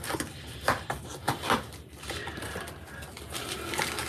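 Handling noise: three sharp clicks or taps about half a second in, the last the loudest, then soft rustling.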